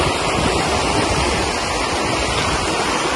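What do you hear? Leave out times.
Steady rushing of turbulent current churning in a concrete-lined aqueduct canal.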